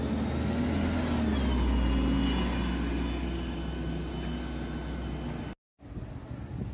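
Articulated city bus driving past close by and pulling away: engine running with a whining tone that slides up and down, loudest about one and a half seconds in. It cuts off abruptly about five and a half seconds in, giving way to quieter street noise.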